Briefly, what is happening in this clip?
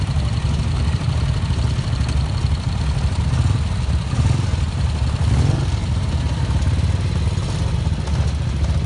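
Several vintage motorcycle engines idling together in a queue, a steady low engine sound with no single bike standing out.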